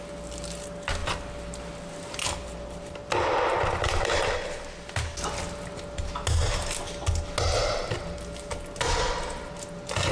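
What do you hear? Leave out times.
Kitchen knife chopping through a tautog's head and bones on a wooden cutting board: repeated knocks of the blade against the board, with several longer crunching stretches as it cuts through bone.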